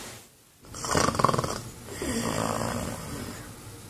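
Elderly woman snoring in her sleep: a short, rattling snore about a second in, then a longer, softer one.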